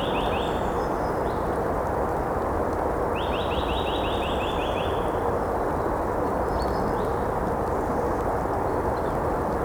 Ranst, Belgium - zevenbergen bos
recorded with H4n and 2 AKG C1000 originally for quadrofonic listenening
4 March